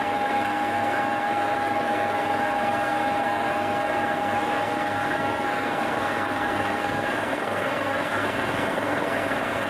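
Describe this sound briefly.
Large rotary snowblower running steadily while blowing snow, a steady engine noise with a strong high whine and a low, even throb beneath it.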